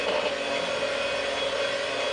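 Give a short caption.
Electric hand mixer running steadily, its beaters churning butter and powdered sugar for buttercream in a ceramic bowl. The motor's whine shifts in pitch now and then as the load changes.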